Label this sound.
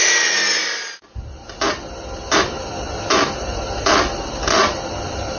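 miter saw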